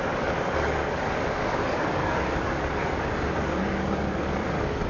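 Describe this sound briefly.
Motorcycle engine running steadily while riding along a road, its pitch shifting a few times with changes in speed.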